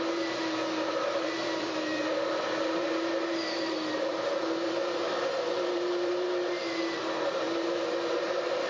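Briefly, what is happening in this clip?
Loud steady motor-like hum with one droning tone that wavers slightly in pitch.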